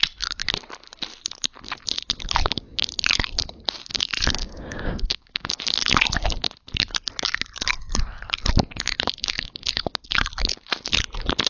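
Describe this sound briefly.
Intense ASMR 'ear eating' mouth sounds close to a binaural microphone: a fast, irregular run of tongue clicks and mouth smacks with brief pauses between clusters.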